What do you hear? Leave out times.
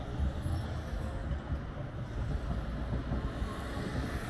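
Busy city street traffic: cars and a tram passing on a wide road, with slow rising motor whines over the steady road noise.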